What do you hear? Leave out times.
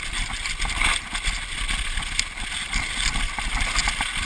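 Mountain bike descending a rocky dirt singletrack at speed: a steady rush of wind on the microphone over a low rumble, with the bike rattling and its tyres crunching over stones in rapid clicks and knocks.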